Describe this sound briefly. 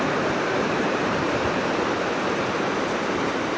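Steady hiss of surf washing on a sandy beach, even and unbroken, with no separate wave crashes.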